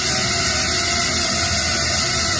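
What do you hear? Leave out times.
Small drone's electric motors and propellers whirring with a steady whine over a hiss.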